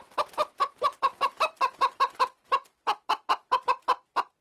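Chicken clucking in a rapid run of short clucks, about five a second, with a brief pause about two and a half seconds in. The clucking stops about four seconds in.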